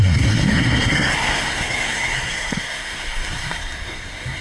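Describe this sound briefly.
Scuba diver's regulator breathing, heard underwater.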